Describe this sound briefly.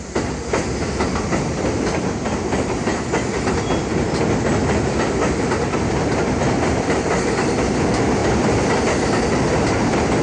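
R32 subway train pulling out of the station and passing on an elevated steel structure.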